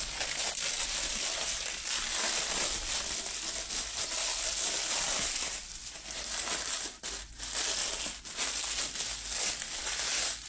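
Clear plastic packaging crinkling and rustling unevenly as a part is pulled out of it by hand.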